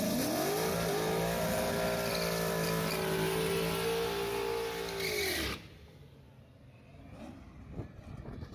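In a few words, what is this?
race car engine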